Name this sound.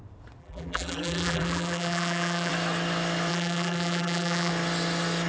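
pressure washer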